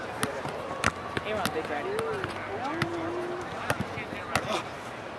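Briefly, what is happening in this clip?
A soccer ball juggled off foot, knee and head.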